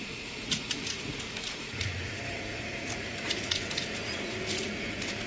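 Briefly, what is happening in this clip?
Crisp sesame-coated crust of baked poğaça crackling with small irregular clicks as the pastries are torn open by hand.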